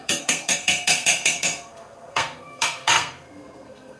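A metal spoon beating egg in a stainless steel bowl: quick clinks of spoon on bowl, about five a second, for the first two seconds, then three separate clinks.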